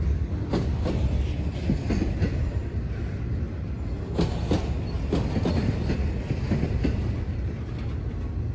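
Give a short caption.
Freight train of enclosed autorack cars rolling past: a steady low rumble of steel wheels on rail, broken by irregular clicks and knocks as the wheels cross rail joints.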